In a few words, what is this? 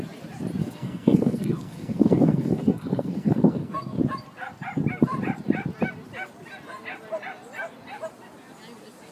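dog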